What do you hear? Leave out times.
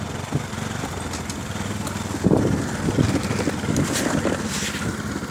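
Motorcycle engine running at steady low revs while riding over a rough dirt track, with scattered knocks and rattles from the bumps.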